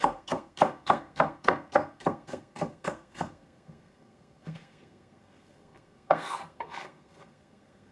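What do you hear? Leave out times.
Kitchen knife slicing a celery stalk on a plastic cutting board.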